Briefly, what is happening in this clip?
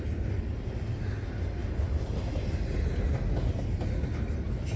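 Double-stack intermodal well cars of a freight train rolling past: a loud, steady rumble of steel wheels on rail, with scattered sharp clicks from the running gear.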